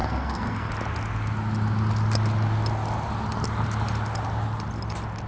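Light metallic jingling, over a steady low engine hum that swells about two seconds in and then fades.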